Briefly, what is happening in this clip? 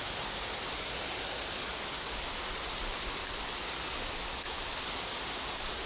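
Steady rush of fast-flowing, high stream water, an even hiss with a low rumble beneath.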